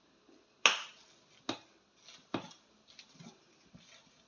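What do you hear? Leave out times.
Metal masher and fork knocking and scraping against a stainless steel bowl while potatoes are mashed.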